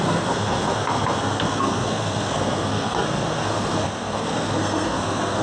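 Hot oil sizzling steadily around breadcrumb-coated potato bites deep-frying in a pan, with a few light clinks of a metal slotted spoon as pieces are lifted out.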